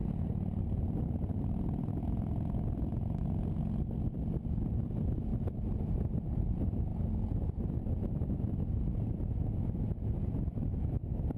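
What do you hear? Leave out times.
Motorcycle riding at freeway speed, recorded from the bike: a steady engine note under loud wind rush.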